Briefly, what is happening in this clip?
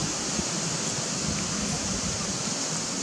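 Steady outdoor background hiss, an even rush that is strongest in the high range, with no monkey calls or other distinct events.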